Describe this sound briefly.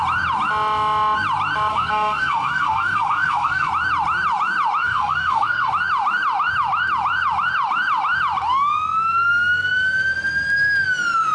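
Emergency vehicle siren.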